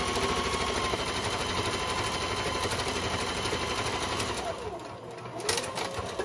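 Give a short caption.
Janome electric sewing machine stitching a seam through cotton fabric at a fast, even rate, its motor pitch rising as it gets going and falling as it slows.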